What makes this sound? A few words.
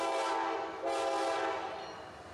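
train horn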